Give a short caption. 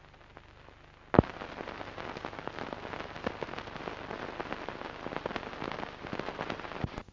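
Crackling and clicking noise on an old videotape's soundtrack after the programme has ended.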